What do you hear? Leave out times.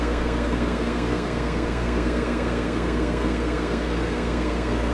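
A steady mechanical hum with a constant hiss, even in level and unchanging, of the kind a fan, air conditioner or household appliance makes.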